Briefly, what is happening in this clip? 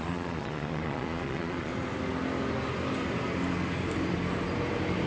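A motor vehicle engine running nearby, a steady low drone.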